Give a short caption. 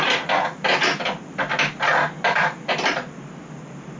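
Hand tools and metal hardware being handled: irregular rattling and clattering in short bursts.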